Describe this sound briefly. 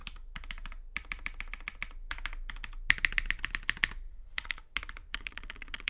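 Typing on a Matrix 8XV2.0 Add mechanical keyboard with lubed Cherry MX retooled black linear switches on an aluminium plate.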